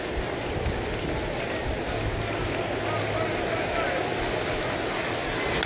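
Ballpark crowd murmur, then near the end a single sharp crack of a baseball bat hitting a pitched curveball, popping it up.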